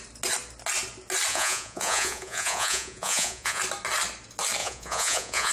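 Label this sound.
spoon in pot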